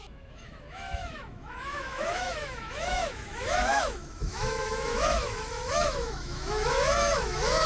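5-inch FPV quadcopter's motors and propellers whining, the pitch swooping up and down over and over as the throttle is blipped, getting louder toward the end.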